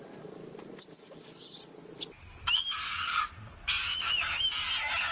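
Baby macaque crying in high, wavering squeals, in two bouts from about halfway through. This is a tantrum cry as its mother weans it off milk.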